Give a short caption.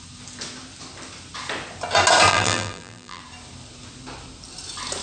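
Kitchen handling noises: dishes and utensils knocking.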